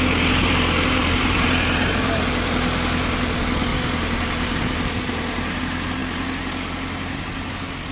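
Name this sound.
engine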